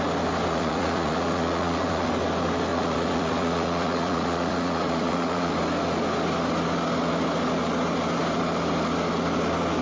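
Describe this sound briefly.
Propeller engines of a seaplane in flight, a steady, unchanging drone heard from inside the cabin.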